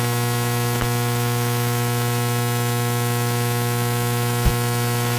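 Steady electrical mains hum with a ladder of evenly spaced overtones, the bare noise of an old film transfer's empty sound track. Three short pops break it, one about a second in and two near the end.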